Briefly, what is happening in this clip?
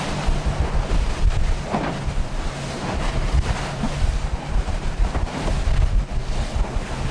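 Outboard motors droning steadily as a boat runs through a swell, with the hull slapping down on the waves several times and wind buffeting the microphone.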